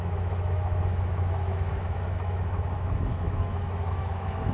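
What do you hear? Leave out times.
Diesel engines of a Shantui bulldozer and a dump truck running with a steady low drone.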